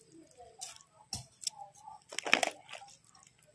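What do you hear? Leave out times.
Close-up eating sounds: irregular smacks and clicks of a mouth chewing stir-fried noodles.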